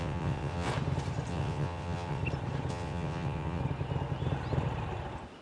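Harley-Davidson motorcycle's V-twin engine idling with a low, pulsing beat, which cuts off about five seconds in.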